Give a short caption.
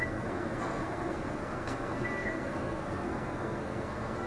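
Westinghouse bottom-drive elevator car travelling down, a steady rumble of the ride inside the car.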